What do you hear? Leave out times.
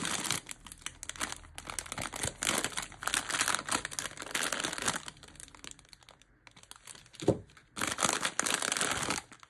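Foil-lined blind-box bag being torn open and crumpled by hand: dense crinkling and tearing in irregular bursts with short pauses.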